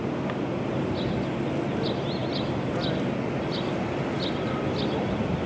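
Wind rumbling on the microphone, with a small bird chirping about once or twice a second.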